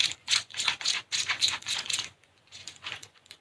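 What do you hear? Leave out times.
Plastic blister sheets of candy-coated chocolate beans being handled by fingers: rapid light plastic clicking and crinkling.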